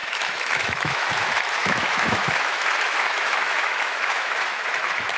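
Audience applauding, a large crowd clapping steadily in a big hall, fading out near the end.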